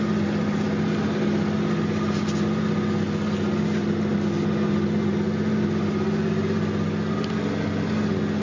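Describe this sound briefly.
Boat engine running at steady revs as the boat moves along.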